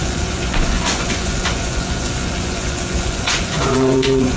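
Sugar syrup boiling in a pot on the stove, a steady hiss, with a few faint ticks of small flavoring bottles being knocked about in a cabinet. Near the end a man hums briefly.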